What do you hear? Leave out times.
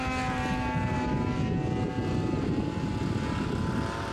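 Seagull Edge 540 radio-control model plane's 26cc petrol engine and propeller in flight, the engine note rising and falling in pitch as the plane manoeuvres.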